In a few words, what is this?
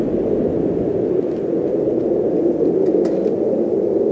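jet aircraft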